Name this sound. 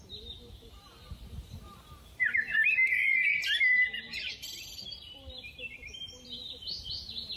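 songbird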